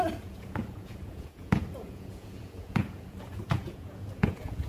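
Basketball bouncing on an asphalt court: about five separate thumps, irregularly spaced roughly a second apart.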